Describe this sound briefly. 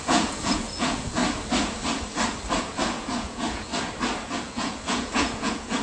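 Steam locomotive pulling a passenger train away, its exhaust beats coming in a steady quick rhythm with hissing steam, slowly fading as the train draws off.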